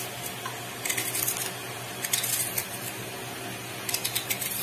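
Slices of red onion being pulled apart into rings by hand, the crisp layers crackling in three short spells of quick clicks, faint over a steady low hum.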